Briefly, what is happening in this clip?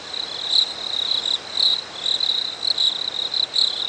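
Crickets chirping in a steady, rapidly pulsing high trill that keeps on without a break.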